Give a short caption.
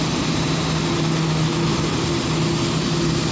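Steady airport ramp noise: the continuous whine and hum of jet turbines and ground service equipment around a parked airliner, with two constant low hum tones under a wide roar.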